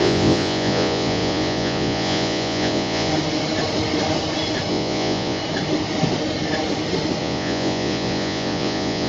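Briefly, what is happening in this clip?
Loaded iron-ore gondola wagons of a long freight train rolling past close by: a steady rumble and rattle of steel wheels on the rails, with a faint thin wheel squeal above it.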